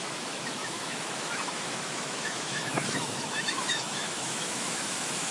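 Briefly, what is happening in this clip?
Steady rush of the Kjosfossen waterfall at close range.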